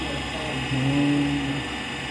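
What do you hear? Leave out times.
Belt-driven dynamic balancing machine spinning a turbocharger rotor at steady speed, a constant high whine, while it measures how far the rotor is out of balance.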